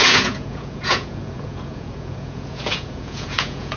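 A PASCO dynamics cart, pulled by a falling hanging mass, rolls fast along an aluminium track with a short loud rushing noise, then a sharp knock about a second in as it reaches the end of the track. A few light clicks follow.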